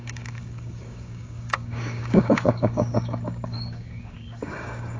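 Golden retriever puppies playing with a stuffed chew toy: a few soft clicks, then a quick run of short low grunting sounds around the middle. Birds chirp briefly in the background over a steady low hum.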